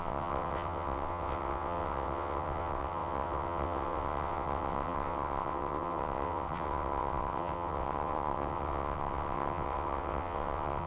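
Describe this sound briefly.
Seibu 101 series resistance-control electric train running, heard aboard motor car MoHa 247. The motor and gear whine rises steadily in pitch as the train accelerates.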